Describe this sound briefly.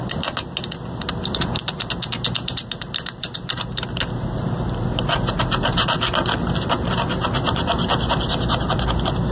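Toothbrush bristles scrubbing corrosion off a circuit board.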